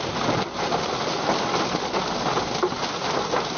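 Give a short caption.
Torrential wind-driven rain from a supercell thunderstorm beating steadily on a car, a dense unbroken hiss of drops.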